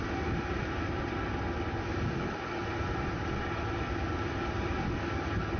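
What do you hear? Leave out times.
The Osprey 2000 ferry's engines droning steadily while under way: an even low rumble with a steady hum of several tones.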